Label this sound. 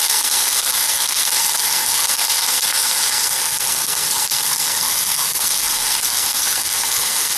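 hiss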